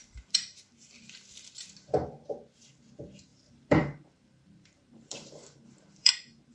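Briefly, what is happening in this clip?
Sharp metallic clicks and clinks, about six of them, as adjustable pliers grip and turn a brass blowtorch fitting held in a bench vise.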